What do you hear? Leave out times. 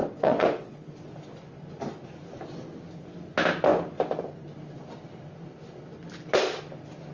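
A cardboard skate box and its packaging being opened and handled.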